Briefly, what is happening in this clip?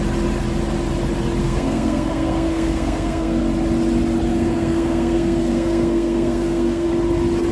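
A small motorboat's engine runs steadily at cruising speed.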